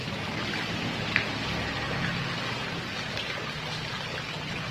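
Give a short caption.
Rain falling on a puddle and wet ground: a steady patter and hiss of drops.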